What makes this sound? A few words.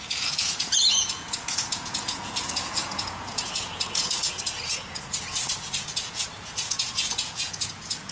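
bowerbird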